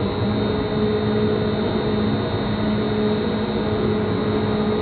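Amfec industrial blender running in reverse: its electric drive and mixing shafts give a steady hum with a high whine above it.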